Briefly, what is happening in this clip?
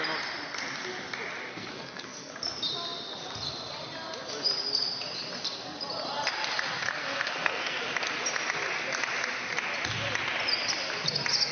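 Table tennis rallies.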